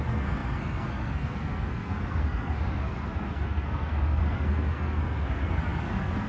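Steady low outdoor rumble with a soft hiss above it, swelling a little about four seconds in; no bird calls stand out.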